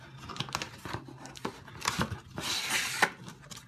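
Corrugated cardboard box flaps being handled and pulled open: small scrapes and taps, then a louder rasp of cardboard rubbing on cardboard about two and a half seconds in.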